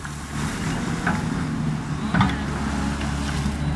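Yutong YT210.8 crawler excavator's diesel engine running under load as the hydraulics lift a bucket of wet gravel, getting louder about half a second in. A few short knocks, the loudest about two and a half seconds in.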